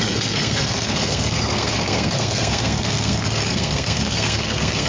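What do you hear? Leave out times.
Electric arc welding on a small pipe.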